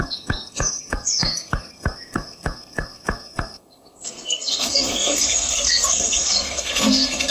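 A quick, even run of loud clicks, about three and a half a second, over a high steady tone, stopping suddenly about 3.5 seconds in. After a short gap, birds chirp over a steady background hiss.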